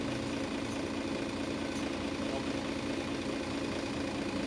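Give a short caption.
Mercedes-Benz Citaro Facelift city bus's diesel engine running at a steady idle.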